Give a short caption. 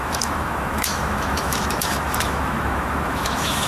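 Sharp metallic clicks and clinks of steel piston-ring pliers and a piston ring being fitted onto a piston, over a steady low background noise. The clicks come singly and irregularly.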